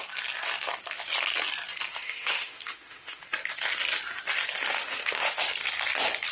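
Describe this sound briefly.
Plastic packet of sotanghon glass noodles crinkling and rustling as it is handled and opened, on and off.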